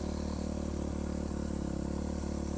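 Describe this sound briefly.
Yamaha YZ426F's four-stroke single-cylinder engine running at steady revs while the dirt bike is ridden.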